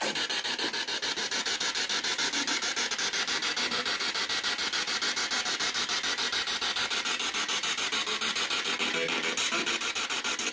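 Spirit box radio sweeping through the stations, playing static through its speaker chopped into rapid even pulses, about ten a second. A louder stretch comes about nine seconds in.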